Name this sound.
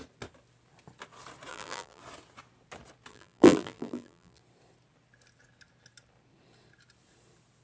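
blister pack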